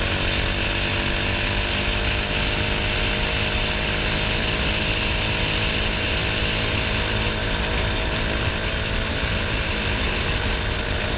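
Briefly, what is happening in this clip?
Racing kart engine running loud and unbroken.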